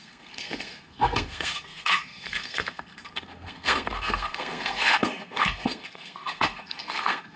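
Light clinks, knocks and rubbing of an old metal tin being opened and handled, with steel thread-cutting dies rattling inside it: scattered short taps, with the sharpest about a second and a half, one and a half, three and a half, four and a half and five and a half seconds in.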